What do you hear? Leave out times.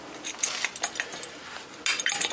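Hand ratchet clicking in quick runs as a bolt is turned through a spacer into a steel differential mounting bracket, with light clinks of metal parts.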